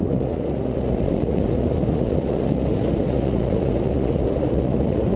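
Wind rushing over a GoPro camera's microphone in the airflow of a parachute descent: a loud, steady low rumble with a brief dip just after the start.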